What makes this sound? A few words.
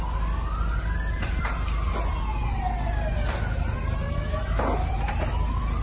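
siren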